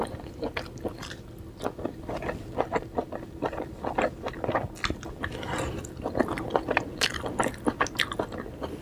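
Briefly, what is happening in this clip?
Close-miked chewing and biting of steamed vegetable momos: a steady run of short mouth clicks and smacks, with a few louder bites now and then.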